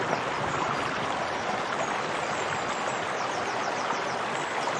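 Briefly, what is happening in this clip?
Hot-spring water running steadily.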